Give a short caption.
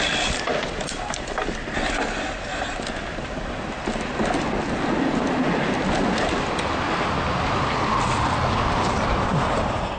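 Mountain bike rolling fast down a dirt trail.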